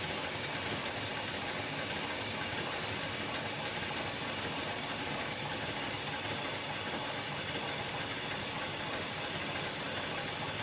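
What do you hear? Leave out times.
HIGHTEX 71008 heavy-duty programmable sewing machine running steadily as it stitches its pre-programmed pattern through kernmantle rope: an even mechanical whir with a lot of hiss.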